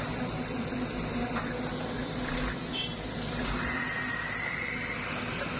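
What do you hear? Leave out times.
Heavy diesel engines running hard under load: a stuck Fuso dump truck straining forward while a CAT 316 excavator pulls on it from the front with its bucket.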